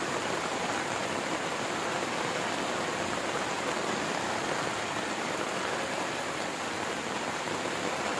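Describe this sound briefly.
Heavy rain falling steadily on and around a corrugated metal roof, a constant, even hiss with no break.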